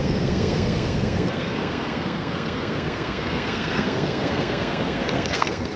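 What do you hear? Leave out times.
Sea surf breaking and washing over tidal rocks, with wind buffeting the microphone: a loud, steady wash of noise.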